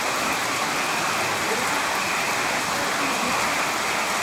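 Steady rain falling on garden plants and muddy, puddled ground: an even, unbroken hiss.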